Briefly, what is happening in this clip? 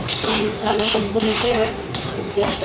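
Wooden spatula scraping and knocking around a black kadai, stirring fried onions with ground masala and turmeric; the paste sizzles lightly in the oil.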